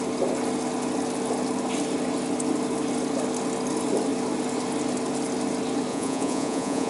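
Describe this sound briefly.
Aquarium filter running: a steady low hum under a continuous wash of bubbling, trickling water with faint scattered ticks.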